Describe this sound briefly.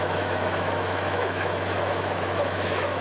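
Borewell drilling rig running steadily: a loud, constant low machine drone that holds even throughout, with a few faint ticks.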